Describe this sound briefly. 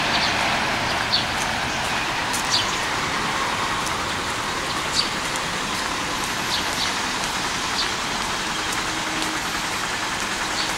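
Outdoor city street ambience: a steady rushing hiss of traffic and surroundings, with faint short high chirps or ticks scattered through.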